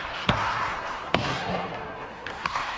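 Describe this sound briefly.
Ice hockey stick-and-puck session: skate blades scrape on the ice in swelling, fading strokes, while sticks click sharply on pucks. Pucks thud against the boards now and then.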